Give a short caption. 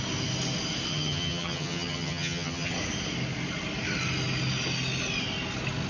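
Refrigerator's LG hermetic compressor running with a steady low hum and a faint high whine above it, while fresh compressor oil is charged into it.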